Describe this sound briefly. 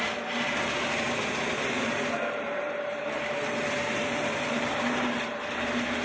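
CC-BS2540BG molding CNC router's spindle running with its cutter milling a block of foam: a steady whine over the continuous hiss of the cut.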